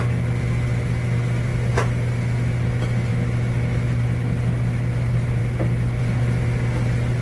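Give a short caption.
Steady low machine hum with a thin high whine above it, unchanging throughout, and a few light clicks.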